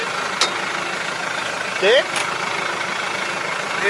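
Tractor engine idling steadily, with one sharp click about half a second in.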